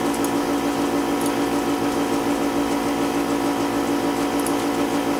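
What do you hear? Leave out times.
Steady electrical or fan hum picked up by the recording microphone, with a fast even flutter in its level and a few faint clicks.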